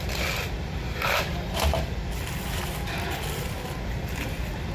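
Handling sounds at a table: a clear plastic cup and paper-wrapped burgers being picked up and moved, with two sharp knocks about one and a half seconds in, over a steady low hum.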